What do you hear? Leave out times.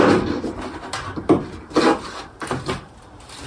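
Knocks and scrapes of a tile backer board being pushed and pulled by hand against a plywood wall, jammed tight in its space. A string of separate knocks.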